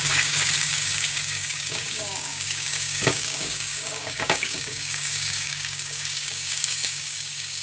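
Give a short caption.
Marinated pork pieces sizzling in hot oil in a nonstick frying pan, over a steady low hum.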